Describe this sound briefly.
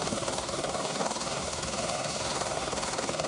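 Helicopter taking off and flying away: rotor and engine running steadily with a high whine.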